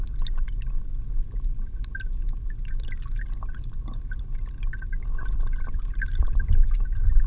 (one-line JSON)
{"title": "Ąžuolija, Lithuania, underwater", "date": "2022-03-26 13:10:00", "description": "Hydrophone in the river", "latitude": "55.46", "longitude": "25.58", "altitude": "119", "timezone": "Europe/Vilnius"}